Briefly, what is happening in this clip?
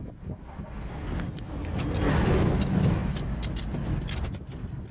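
A metal hand tool clinking and scraping against a rusted rear brake caliper on a BMW E46, with many small metallic clicks.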